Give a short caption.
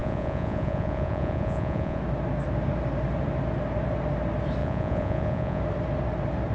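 Interior of a MAN shuttle bus cruising at steady speed through a tunnel: a constant drive and road rumble with one steady hum held throughout.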